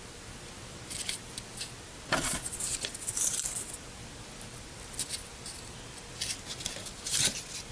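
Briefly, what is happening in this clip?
Corrugated cardboard being worked by hand: short bursts of crisp crunching and scraping.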